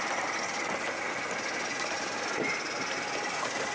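G-scale model electric locomotive of the Swiss 'Crocodile' type running past on outdoor garden track. It makes a steady high whine, with a few sharp clicks about a second in, near the middle and at the end.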